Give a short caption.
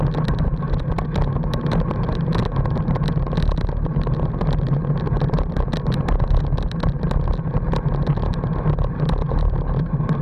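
Fat-bike tyre rolling over packed snow, picked up by a camera mounted on the fork: a steady, loud rumble with constant small rattling clicks from the bike and mount.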